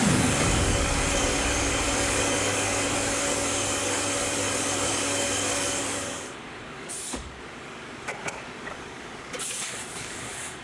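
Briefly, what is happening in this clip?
CNC milling-machine spindle running as an end mill cuts an aluminium block under flood coolant: a steady whine over the hiss of the cut and the coolant spray, with two brief downward glides in pitch.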